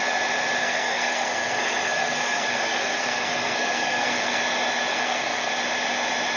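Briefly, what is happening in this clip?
Handheld hair dryer blowing steadily with a constant whine on top. It is warming a lettering sticker on the motorcycle's fuel tank to soften the adhesive for peeling.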